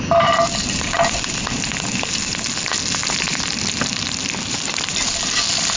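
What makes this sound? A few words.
frying food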